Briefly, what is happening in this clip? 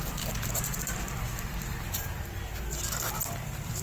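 Two-week-old puppies suckling at their mother's teats: faint wet smacking and clicking, with a couple of sharper clicks and a few tiny squeaks.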